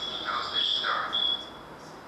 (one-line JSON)
{"title": "berlin: bürknerstraße - bring it back to the people: nearby aporee project room", "date": "2012-09-05 22:15:00", "description": "transistor radio on the pavement during udo noll's pirate radio transmission of the aporee john cage birthday event on fm 98,8 and the performance of 4'33 at aporee project room (here you hear excerpts of the film \"4 american composers. vol. 1: john cage\" directed by peter greenaway in 1983)\nbring it back to the people: september 5, 2012", "latitude": "52.49", "longitude": "13.42", "altitude": "45", "timezone": "Europe/Berlin"}